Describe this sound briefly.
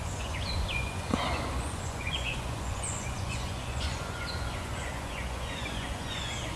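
Woodland birds chirping and singing.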